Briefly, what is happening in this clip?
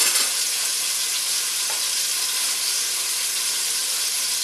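Flour-dredged chicken breast frying in extra virgin olive oil in a stainless steel pan: a steady sizzle.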